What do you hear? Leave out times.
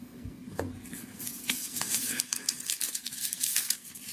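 Handling of a blind-box cup and its clear plastic wrapper as the box is opened and the wrapped eraser pulled out: scattered small clicks and soft rustling.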